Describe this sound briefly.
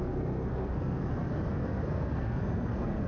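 Scooter engine running at low speed, a steady low rumble with no revving.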